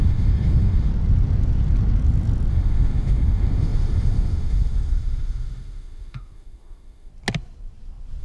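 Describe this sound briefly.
Steady low rumble of wind and road noise on a moving vehicle's microphone.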